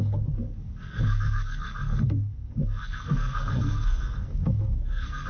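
A Penn Spinfisher spinning reel being cranked in spurts of about a second with short pauses, its gears whining, as a hooked yellowtail snapper is reeled in. A steady low rumble runs underneath.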